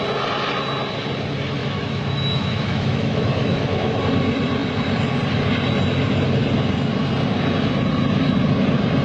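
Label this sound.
freight train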